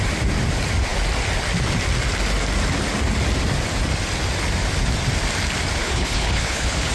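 Swollen river in flood, its fast brown water rushing steadily just below bank level.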